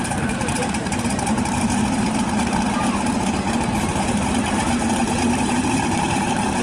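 Twin-turbocharged engine of a modified two-wheel-drive pulling truck with a 2005 Chevy Silverado body, running steadily at an even pitch without revving up.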